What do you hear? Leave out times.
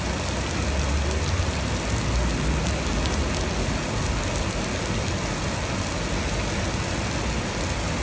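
Torrential cloudburst rain pouring onto flooded pavement: a dense, steady hiss of countless drops splashing into standing water, with a low rumble underneath.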